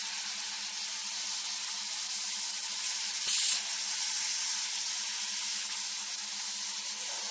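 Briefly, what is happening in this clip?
Hot-air welder for PVC-coated duct hose running: a steady hiss of hot air from its nozzle over a low steady machine hum.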